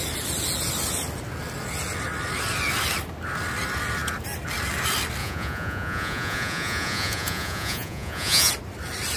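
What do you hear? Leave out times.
WPL C14 1:16 RC crawler truck's small electric motor and geartrain whining as it drives over wet mud and leaves, a thin high whine that comes and goes with loudness rising and dipping.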